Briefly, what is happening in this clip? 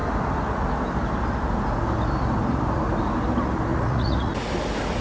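Woodland outdoor ambience.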